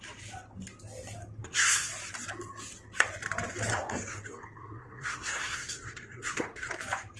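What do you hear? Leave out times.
Pages of a hardcover graphic novel being turned by hand one after another.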